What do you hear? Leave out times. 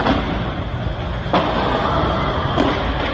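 Skateboard wheels rolling on a concrete bowl, a steady rumble, broken by five sharp knocks of the board on the concrete.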